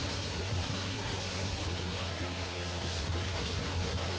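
Heavy rain falling on a car's roof and windshield, heard from inside the cabin as a steady hiss over a constant low engine and road rumble.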